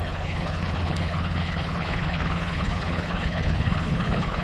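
NH90 helicopter's twin turboshaft engines and main rotor running on the ground, a steady low drone with turbine noise above it. The sound grows a little louder and rougher near the end.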